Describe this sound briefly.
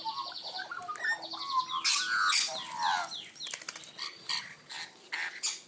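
A mixed group of Australian garden birds calling, with shrill rasping screeches and rapid chattering, repeated chirps coming in bouts.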